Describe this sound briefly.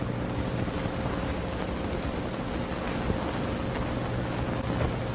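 Steady hiss with a low hum and a faint steady tone: the background noise of an old film soundtrack playing under silent title cards.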